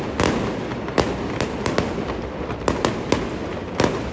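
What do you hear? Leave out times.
Fireworks going off continuously.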